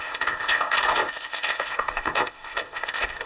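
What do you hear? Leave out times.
Large hailstones pounding a car's windshield and roof, heard from inside the cabin.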